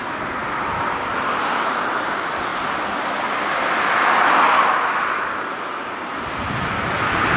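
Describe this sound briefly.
Boeing 787-9 airliner's Rolls-Royce Trent 1000 turbofans at takeoff climb power, heard from behind as the jet climbs away.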